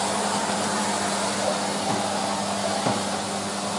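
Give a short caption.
Numatic Henry HVR200A cylinder vacuum cleaner running steadily, a constant hum over a rushing hiss, as its floor tool is pushed over a hard floor.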